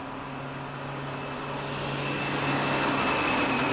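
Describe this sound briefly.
Road traffic on a busy multi-lane street.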